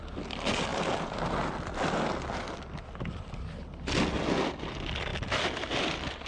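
Crinkling and rustling of plastic feed bags being handled and shifted in a pickup bed, in several bursts.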